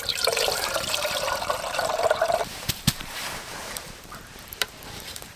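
Water poured from a fabric water bag into a metal camp kettle, a filling splash for about two seconds whose pitch rises slightly as the kettle fills. Then a couple of sharp clicks.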